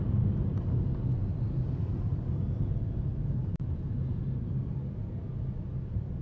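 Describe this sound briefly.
Car in motion heard from inside the cabin.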